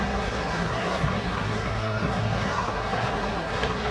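Busy street at night: a steady mix of traffic rumble and indistinct voices from people on the pavement.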